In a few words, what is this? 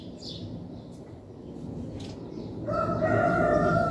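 rooster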